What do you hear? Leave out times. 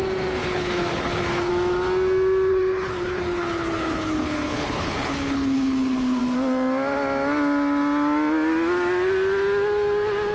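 Sport motorcycle engine pulling hard on a race track, recorded onboard under heavy wind noise; the engine note rises and falls with throttle and gear changes.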